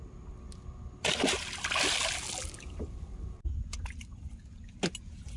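Water splashing and sloshing, starting suddenly about a second in and dying away over about a second and a half, followed by a few sharp knocks.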